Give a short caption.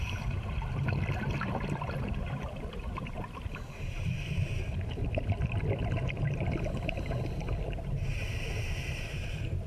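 Scuba diver breathing through a regulator underwater, heard through the camera housing.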